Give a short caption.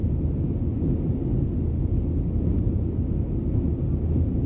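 Steady low rumble heard inside the cabin of a Boeing 737-900ER in flight, from its CFM56-7B jet engines and the airflow past the fuselage.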